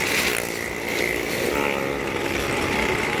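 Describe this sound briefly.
Vehicle engines running continuously as they circle the wall of a well-of-death pit, their pitch rising and falling over and over.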